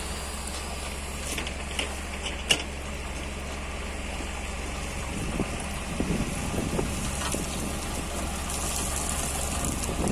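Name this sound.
road roller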